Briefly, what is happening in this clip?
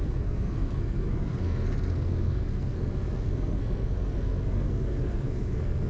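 Steady low rumble of a car's engine and tyres on the road, heard from inside the cabin while driving.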